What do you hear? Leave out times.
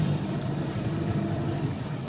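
Boat engine running steadily while the boat is underway, a constant low hum.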